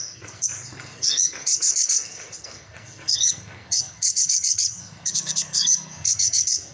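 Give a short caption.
Caged sogok ontong sunbird singing.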